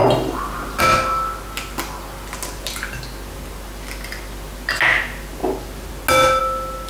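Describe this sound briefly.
Eggs knocked against the rim of a ceramic bowl to crack them, three sharp knocks, the later two leaving the bowl ringing briefly. Between the knocks come quieter crackles as the shells are pulled apart and the eggs drop in.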